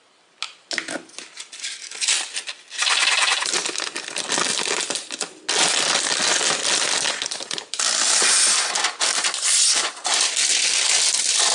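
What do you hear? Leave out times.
Plastic bag of frozen chicken fries crinkling as it is handled and poured, with the frozen pieces clattering onto parchment paper in an air fryer basket.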